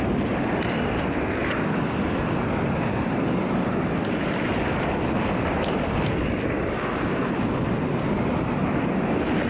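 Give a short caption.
Rushing water around a kayak, with spray hitting the camera and wind noise on the microphone: a steady, loud rush.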